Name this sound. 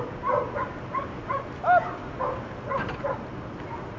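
dog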